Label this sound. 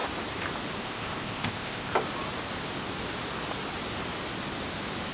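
outdoor ambience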